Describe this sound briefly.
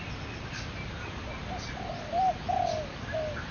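A dove cooing.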